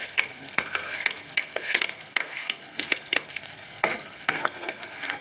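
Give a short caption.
Metal ladle stirring thick ground spinach into a potato and tomato masala in a metal pot, with irregular clicks and scrapes of metal on metal over the soft sizzle of the mixture cooking.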